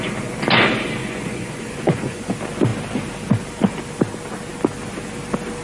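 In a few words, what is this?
thuds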